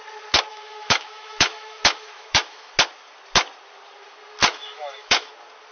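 Hard, sharp blows struck again and again on a car's side window, about two a second with a short pause near the middle: an attempt to break the glass to get into the locked car.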